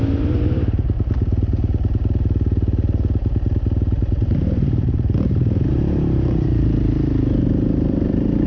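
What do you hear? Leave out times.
Several motocross bikes racing together, their engines revving up and down through the gears, loud and continuous.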